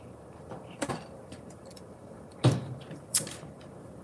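Sparse handling sounds of taking a drink of water: a faint click about a second in, a louder knock about two and a half seconds in, and another click shortly after.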